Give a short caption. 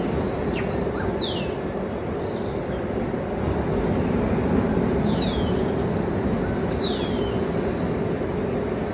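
Birds calling.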